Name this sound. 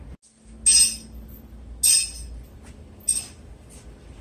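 impact wrench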